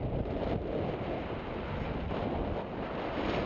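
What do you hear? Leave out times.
Airflow buffeting a paraglider pilot's harness-mounted camera microphone in flight: a loud, steady wind rumble that swells and hisses brighter in gusts several times.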